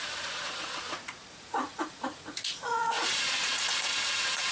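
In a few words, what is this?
cordless driver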